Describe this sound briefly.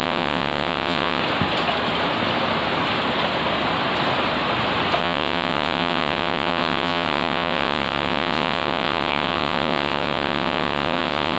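Heavy rain falling steadily on leafy plants and a flooded paved yard: an even, unbroken hiss of drops and splashes.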